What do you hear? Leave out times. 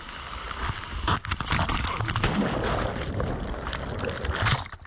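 Ocean water rushing and hissing past a surfboard as a wave is ridden.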